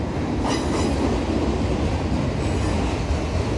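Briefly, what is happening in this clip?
Long freight train rolling past.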